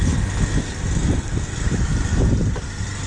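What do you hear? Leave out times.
Wind gusting against the microphone in a snowstorm, an uneven rumble over a steady low hum, with a few faint scrapes of a snow shovel.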